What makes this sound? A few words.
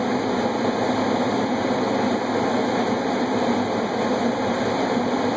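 car heater fan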